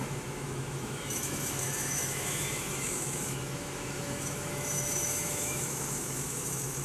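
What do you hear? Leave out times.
SANY crawler excavator's diesel engine running steadily under load as the machine swings and digs in mud.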